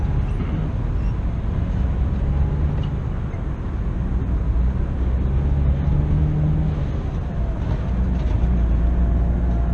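Steady low rumble of vehicles, with road traffic passing a railway line.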